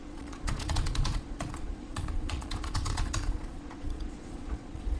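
Computer keyboard being typed on: a quick run of keystrokes over the first three seconds or so, then only a few scattered clicks, over a faint steady hum.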